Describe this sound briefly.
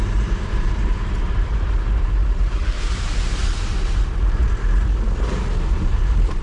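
Mahindra Bolero 4x4 pickup's diesel engine and tyres running steadily while driving, a heavy low rumble.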